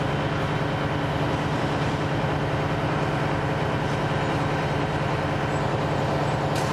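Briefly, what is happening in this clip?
2005 Seagrave fire engine's diesel engine idling steadily with a low, even hum.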